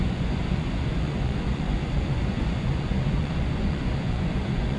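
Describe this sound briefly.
Shin Nihonkai Ferry's new car ferry Lavender under way, giving a steady low drone from its engines and machinery, heard from the deck.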